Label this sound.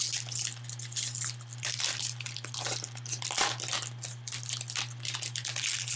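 foil wrapper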